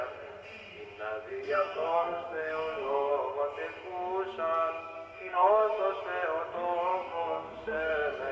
Επαρ.Οδ. Φιλώτας - Άρνισσα, Αντίγονος 530 70, Ελλάδα - Midnight Church Mass
Record by: Alexandros Hadjitimotheou
10 August 2021, 00:30